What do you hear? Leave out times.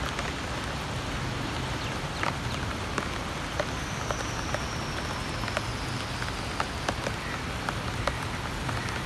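Heavy rain falling steadily, with many sharp ticks of drops striking close by.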